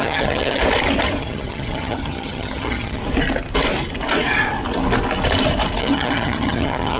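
A mountain bike being ridden along a dirt trail: tyres rolling over dirt and a fast, steady mechanical ticking like a freewheel hub coasting, with wind noise on the camera's microphone. The sound drops out briefly just after the start, then comes back louder.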